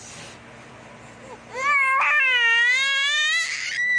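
A baby's loud, high-pitched squeal: one long shriek of about two seconds starting about two seconds in, wavering a little in pitch, then a short thin squeak near the end. It is a happy squeal, not crying.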